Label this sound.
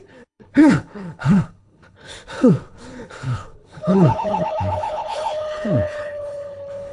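man's voice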